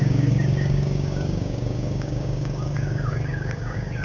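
A motor vehicle engine hums steadily and slowly fades away. From about three seconds in, birds chirp, with a few light clicks.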